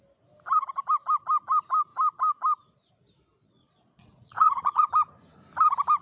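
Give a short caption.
Zebra dove cooing: fast runs of soft staccato coos. It starts with two long trilled phrases.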